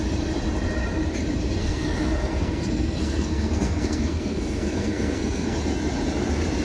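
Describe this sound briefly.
Freight cars of a passing mixed freight train rolling by at close range: a steady, loud rumble of steel wheels on the rails with clickety-clack over the rail joints.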